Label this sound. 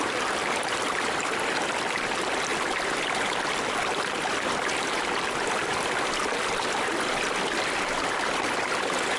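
floodwater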